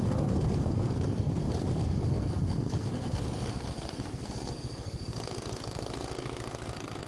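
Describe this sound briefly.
Wind rushing over the microphone with a vehicle's engine running underneath, on a ride along a paved road.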